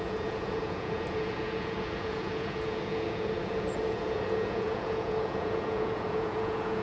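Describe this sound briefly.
Airbus A320neo's CFM LEAP-1A turbofans running at low thrust as the airliner taxis: a steady whine over a rushing hum.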